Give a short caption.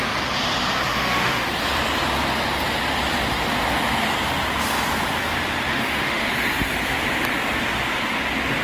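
Steady road traffic on a multi-lane avenue: cars and vans passing continuously, with one vehicle's engine briefly louder late on.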